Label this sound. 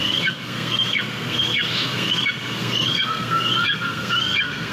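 bird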